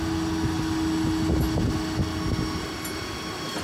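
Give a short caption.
Ford 6.7 diesel idling steadily while driving the hydraulics of a Maintainer 3216 crane.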